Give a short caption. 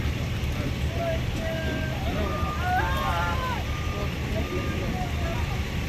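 Steady low engine idle from emergency vehicles standing by at the scene, with scattered voices talking.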